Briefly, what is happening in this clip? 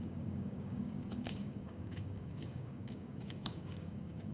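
Scissors snipping plastic drinking straws: a run of short, irregular snips and clicks.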